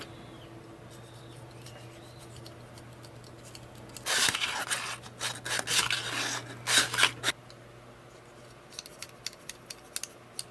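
Utility knife blade shaving a thin wooden stick: a run of loud rasping scrapes lasting about three seconds in the middle, then light scattered clicks as small chips are cut. A steady low hum underlies it all.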